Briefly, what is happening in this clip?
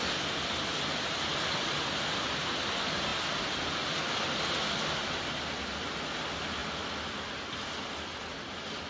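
Heavy rain pouring down steadily, falling on a metal carport roof overhead and splashing on the paved driveway.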